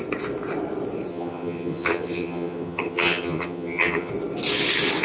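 Plastic PanPastel pans being handled and stacked on a table: a few light plastic clicks and taps, the sharpest about three seconds in, with a short rustle near the end.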